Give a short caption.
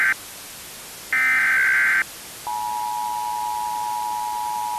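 Emergency Alert System tones over steady static hiss: three loud bursts of SAME header data.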